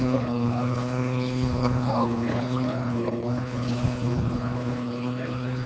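Radio-control T-28 model airplane's engine running at a steady throttle overhead, one even drone that holds its pitch, with faint voices in the background.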